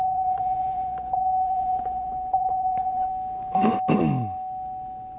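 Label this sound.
truck engine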